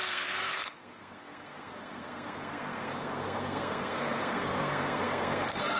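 Cordless drill boring 1/4-inch drain holes through the bottom rail of a composite railing kit. One high-pitched run of drilling cuts off about half a second in, and a second run starts about five and a half seconds in.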